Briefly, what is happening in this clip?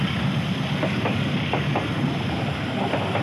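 CC 206 diesel-electric locomotive approaching and passing with its passenger coaches, growing steadily louder.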